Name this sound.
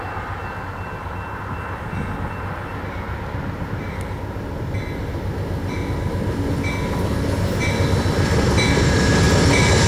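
passenger train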